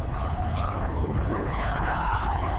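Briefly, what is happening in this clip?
Mine-train roller coaster running at speed: a loud, steady low rumble of the train on its track, with riders' wavering screams and whoops over it.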